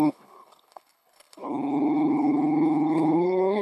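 Dog growling at a porcupine up a nearby tree: one long growl cuts off just after the start, then after a second's pause another long growl begins and wavers toward the end.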